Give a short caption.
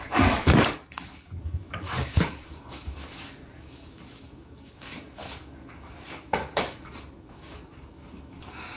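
Bare feet hopping and landing on a yoga mat while balancing on one leg.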